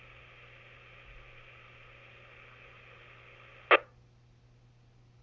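Ham radio speaker carrying the 147.105 repeater's carrier after a transmission: a steady hiss that ends about four seconds in with a short burst of squelch tail as the repeater drops off the air and the receiver mutes.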